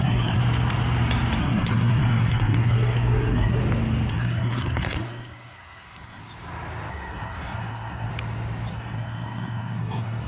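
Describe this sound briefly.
A motor vehicle engine running steadily, a low hum.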